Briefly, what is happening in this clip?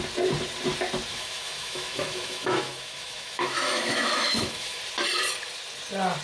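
Knife chopping jalapeño and piri-piri chilies on a cutting board.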